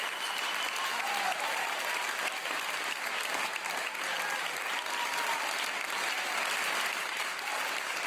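A group of people clapping steadily, with a few voices calling out over the applause.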